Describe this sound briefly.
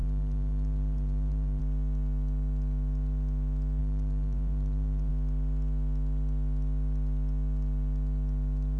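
Hotpoint Aquarius WMA46P washing machine paused with its drum at rest during the soak and main-wash stage, giving off only a steady, unchanging low electrical hum.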